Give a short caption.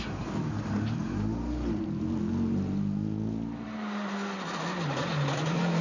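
Peugeot 208 rally car's engine revving hard, its pitch climbing and dropping again and again through gear changes on a rally stage, heard in several short cut-together roadside passes.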